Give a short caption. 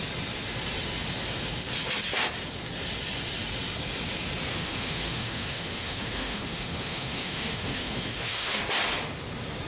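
Amada FOM2 3015 NT CO2 laser cutter working 3/16-inch hot-rolled steel: a loud, steady hiss of the cutting jet.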